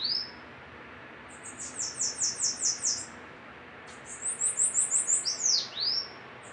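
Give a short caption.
Two caged bananaquits (sibite) singing in a duel.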